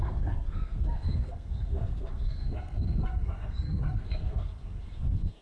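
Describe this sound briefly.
Many short high animal cries in quick succession, each bending in pitch, over a low rumbling noise.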